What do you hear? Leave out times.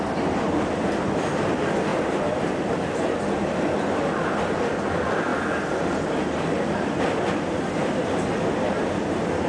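R-68 subway train running at speed on steel track, a loud steady rumble of wheels and running gear heard from inside the front car, with a few sharp clicks along the way.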